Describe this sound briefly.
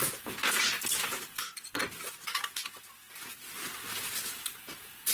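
Handling clatter and rustling of fabric.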